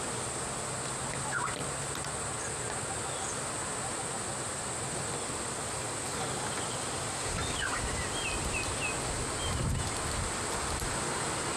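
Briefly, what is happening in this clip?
Steady high-pitched insect drone from the roadside forest, with a few sharp clicks and knocks and short chirps scattered through it, over a low hum.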